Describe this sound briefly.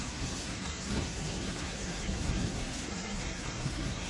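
Heavy rain falling steadily, with a continuous gush of pouring water.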